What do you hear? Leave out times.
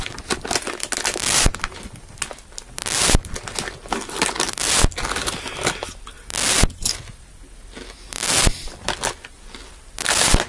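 Crunchy taco-seasoned corn chips being chewed close to the microphone.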